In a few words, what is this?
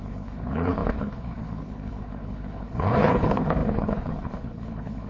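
car engine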